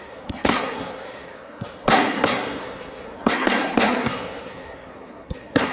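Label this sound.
fireworks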